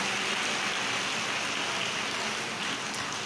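A large crowd clapping, an even patter of many hands, slowly dying down.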